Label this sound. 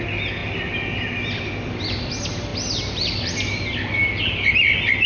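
bird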